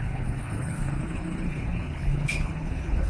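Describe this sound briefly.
Steady low rumble of vehicle noise.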